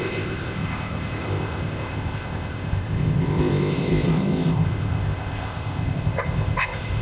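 Street traffic: engines of passing jeepneys and motorcycles rumble steadily, growing louder midway, with one short horn beep about six and a half seconds in.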